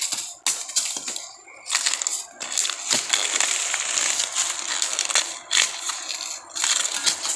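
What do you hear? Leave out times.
Fresh bamboo shoots being peeled by hand: the stiff husk sheaths split and tear off with irregular sharp cracks, amid crinkly tearing and rustling of the husks.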